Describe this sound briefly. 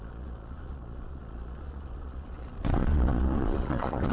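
Steady car cabin and road noise in the rain.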